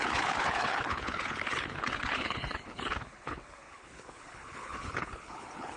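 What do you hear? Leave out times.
Rushing wind and road noise from a moving car, with the distant engine whine of ARCA race cars on the speedway coming through several times, each rising or falling in pitch as the cars pass.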